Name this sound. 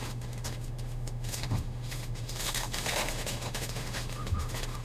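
card pack wrapper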